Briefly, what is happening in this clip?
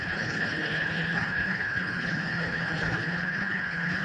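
Snowmobile engine running under way.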